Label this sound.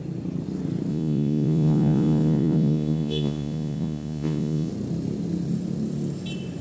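motorcycle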